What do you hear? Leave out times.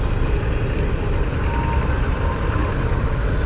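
Motorcycle engine and surrounding street traffic in slow, congested city riding, heard from the rider's own bike: a steady low rumble with no sharp events.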